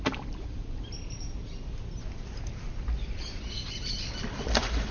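Birds chirping in short high calls over a low steady rumble, with a sharp click just after the start and a louder one near the end.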